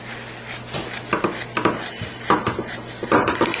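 Scissors snipping through t-shirt fabric to cut off the hem, a run of short, uneven cuts with a quicker cluster of snips near the end.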